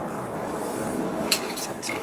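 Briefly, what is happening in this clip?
Steel crankshaft half and brake disc being handled on the bed of a hydraulic press: metal parts scraping and clinking against each other.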